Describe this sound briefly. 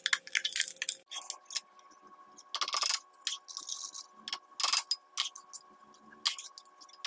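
Ghee heating in a pan, with scattered small crackles that grow more frequent.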